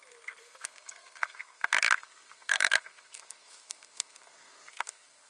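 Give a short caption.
Crinkling, scraping and clicking of foil-backed butyl sound-damping mats being handled and pressed onto a sheet-metal car panel.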